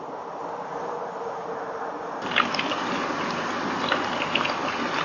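Water trickling and splashing; about two and a half seconds in it turns crisper, with many small crackles and splashes.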